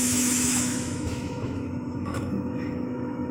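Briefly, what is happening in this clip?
Filling-line machinery running.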